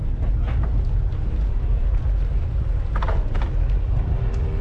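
Wind buffeting the microphone of a moving bike, a steady low rumble, with a few short sharp sounds about three seconds in.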